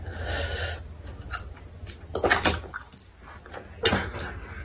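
A person chewing food close to the microphone, with sharp mouth clicks and smacks: the loudest is a cluster about two and a half seconds in, and another comes just after four seconds.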